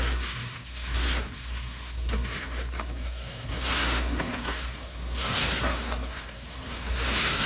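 A wet sponge full of pine-cleaner suds being squeezed again and again, about five squeezes, each letting out a fizzing, sizzling rush of foamy water.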